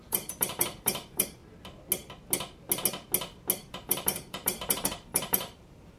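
Metal spoon tapped against a table knife as a makeshift telegraph key, clicking out railway telegraph code in quick groups of dots and dashes. The clicks stop for under a second about five and a half seconds in, then start again.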